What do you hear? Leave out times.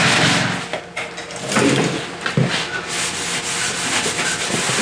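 Scotch-Brite abrasive pad scrubbing back and forth over the painted fender of a pickup truck, smoothing down flaking clear coat.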